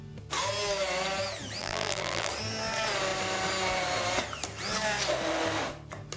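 Hand-held immersion blender starting about half a second in and running in a tall beaker, puréeing avocado with olive oil and citrus juice into mayonnaise. Its motor pitch rises and falls as the blade works through the mix, dips briefly near the end and picks up again.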